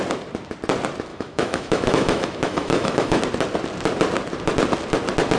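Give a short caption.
Fireworks display.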